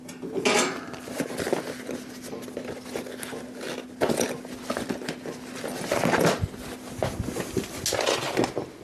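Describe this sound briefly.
Rummaging through a soft tool bag: irregular rustling and crinkling with scattered sharp clicks and knocks of tools, over a faint steady low hum.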